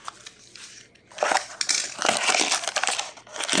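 Plastic shrink wrap on a trading-card box being crinkled and torn off, a dense crackling from about one and a half seconds in, after a few light taps.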